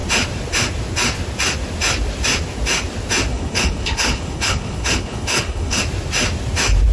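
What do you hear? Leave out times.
Breath of fire.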